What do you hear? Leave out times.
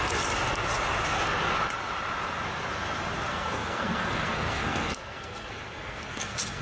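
Scattered light metallic clicks and clinks of a screwdriver working a motorcycle battery's terminal bolts, over a steady low rumble like road traffic.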